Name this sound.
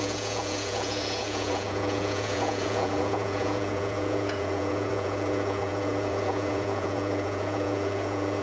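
wood lathe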